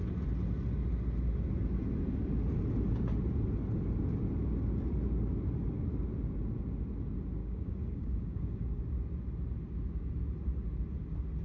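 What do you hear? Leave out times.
Cabin rumble of a Boeing 737-800 rolling out on the runway after landing, heard from a window seat over the wing: its CFM56-7B engines and the wheels on the tarmac make a steady low rumble.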